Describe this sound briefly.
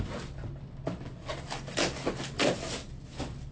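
Hands unwrapping and handling trading-card packs: plastic wrappers crinkling and cards flicking against each other in irregular sharp crackles and clicks.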